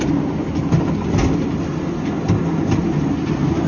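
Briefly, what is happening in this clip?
Children's amusement-park ride train running along its small track: a loud, steady rumble of the open carriage, with frequent irregular clicks and rattles.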